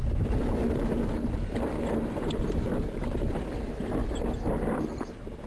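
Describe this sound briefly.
Wind buffeting the microphone along with the rattle and rumble of a mountain bike's tyres and frame at speed on a rough dirt descent, with occasional sharp knocks.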